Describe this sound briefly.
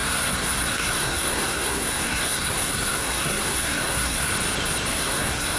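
Light rain falling steadily, an even hiss with no single events, under a constant high-pitched tone.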